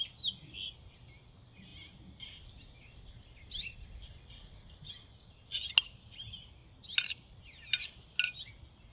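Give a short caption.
Small birds chirping throughout, with scattered sharp clinks of a metal spoon against china and steel dishes.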